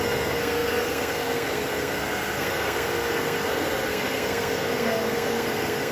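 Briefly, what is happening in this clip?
Steady mechanical hum and hiss of running machinery, holding several steady tones at an even level throughout.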